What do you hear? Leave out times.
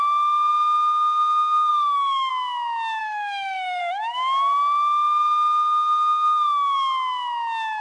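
A loud siren wailing in a repeating cycle.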